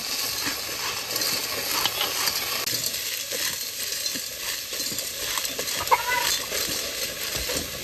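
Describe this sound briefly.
Pond snails stir-fried in an aluminium pot over a wood fire.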